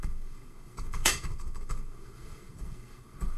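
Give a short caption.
Typing on a computer keyboard: scattered key clicks in short irregular runs.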